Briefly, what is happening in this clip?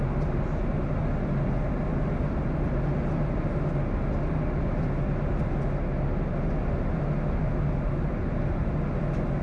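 Cabin noise of a Boeing 737-800 in flight, from a window seat beside the CFM56-7B engine: a steady rush of air and engine drone with a low hum underneath, unchanging throughout, as the jet descends.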